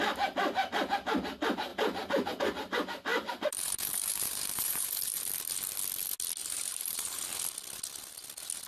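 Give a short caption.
Hacksaw cutting through a wooden board in quick back-and-forth strokes.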